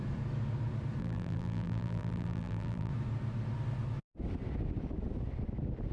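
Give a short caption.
Twin outboard motors running at speed on a boat, a steady engine drone under wind and rushing water.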